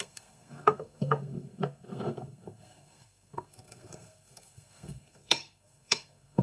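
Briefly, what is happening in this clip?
An M8 tap turned by hand with a T-handle tap wrench, cutting thread into a part held in a small lathe's chuck: irregular clicks, creaks and scraping as the tap cuts and the wrench is worked round, with a few louder clusters of knocks.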